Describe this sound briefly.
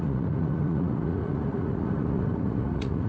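Boeing 737-800's CFM56 jet engines running at taxi power, heard inside the passenger cabin as a steady hum and whine.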